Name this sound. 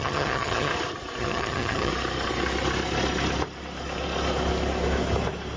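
diesel engine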